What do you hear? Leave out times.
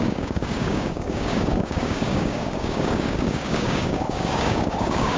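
A loud, steady rush of wind.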